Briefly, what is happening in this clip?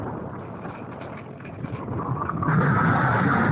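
Wind rushing over the microphone of a camera riding on a radio-controlled glider in flight.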